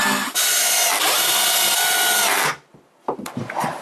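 Cordless drill driving screws into a wooden bracing: a short run, a brief pause, then a steady motor whine of about two seconds that stops abruptly. Faint handling sounds follow near the end.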